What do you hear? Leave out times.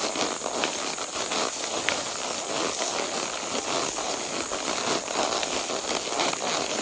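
Steady rustling and crackling from movement on a horseback trail ride, dotted with many small clicks, over a faint steady high tone.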